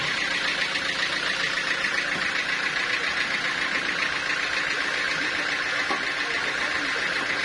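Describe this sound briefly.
Band sawmill machinery running steadily, a constant mechanical drone with a steady high-pitched hum.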